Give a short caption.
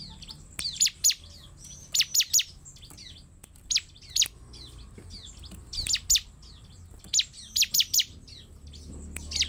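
Bar-winged prinia (ciblek) calling.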